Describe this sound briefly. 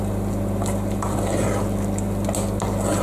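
A metal spoon folding flour into cake batter in a glass mixing bowl: soft scraping and scattered light clicks of the spoon against the glass.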